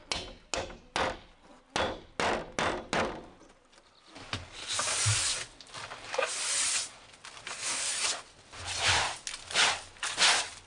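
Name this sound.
hatchet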